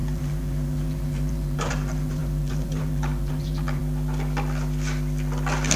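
A small hand tool scraping across spray-painted poster paper in short, irregular scratchy strokes that begin about two seconds in, over a steady low hum.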